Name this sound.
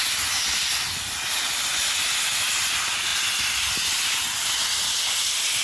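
steam locomotive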